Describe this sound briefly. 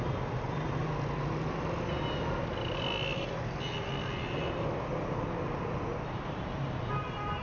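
Honda motorcycle engine running steadily while riding in city traffic, under road and wind noise.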